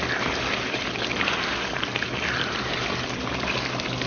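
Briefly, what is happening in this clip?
Beef in a thick spice masala sizzling and bubbling in a pan as it is stirred and fried down (bhuna) with a spatula, over a low steady hum.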